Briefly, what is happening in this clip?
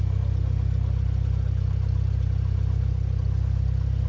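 Cessna's single piston engine and propeller turning at low taxi power, heard from inside the cabin as a steady low drone.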